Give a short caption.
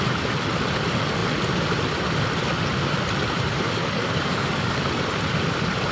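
River water rushing steadily over a rocky riffle, an even, unbroken wash of noise.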